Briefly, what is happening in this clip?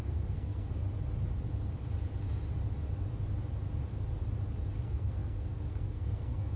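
Steady low rumble of background noise, with a faint even hum of steady tones above it.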